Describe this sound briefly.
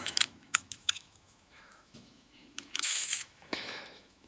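Savage Mark II bolt-action .22 LR rifle being handled and reloaded after a misfire.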